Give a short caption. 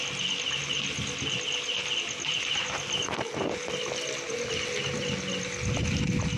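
Crickets chirping steadily in rapid pulses.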